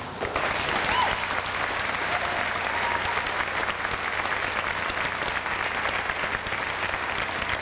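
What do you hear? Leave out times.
Audience applauding.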